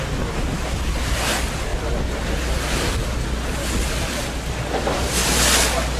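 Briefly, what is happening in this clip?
Small motor boat under way through choppy sea: a steady low engine drone.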